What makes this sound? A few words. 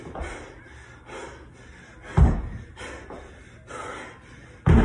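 dumbbell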